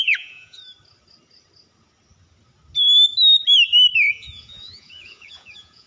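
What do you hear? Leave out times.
Oriental magpie-robin singing: five short phrases of loud, clear whistles, each rising and falling and ending in a sharp downward slur, with a longer pause before the last phrase.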